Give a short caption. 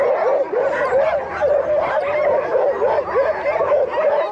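Many harnessed sled dogs (huskies) barking and yipping at once in a loud, continuous, overlapping chorus: the dogs are excited to get going and start running.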